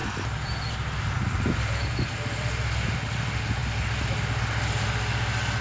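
Diesel engine of heavy earthmoving machinery running steadily, a low drone that grows slightly louder about a second in.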